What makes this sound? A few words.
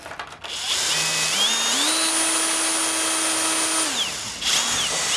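power drill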